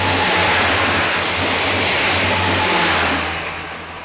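Taiwan Railway diesel railcar train running past close by, its diesel engines humming under the rumble of wheels on rail. The sound fades away from about three seconds in as the last car goes by.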